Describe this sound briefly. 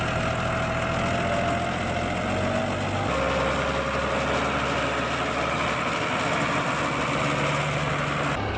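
New Holland 8160 tractor's diesel engine running steadily while it pushes chopped maize silage with a front leveller blade.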